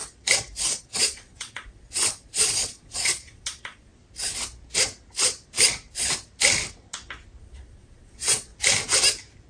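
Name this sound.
scraping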